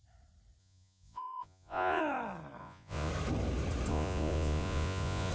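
A short censor bleep, then a falling, groan-like voice. About three seconds in, a sudden cut brings in Monstermax's engines running loud under load as the giant truck climbs over shipping containers, with a rising whine near the end.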